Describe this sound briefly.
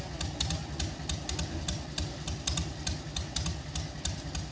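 Small narrow-gauge diesel locomotive's engine idling with a rapid, regular knocking beat.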